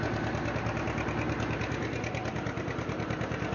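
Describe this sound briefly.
John Deere 70's two-cylinder engine running steadily under load with a rapid, even exhaust beat as the tractor pulls a disk harrow through plowed ground.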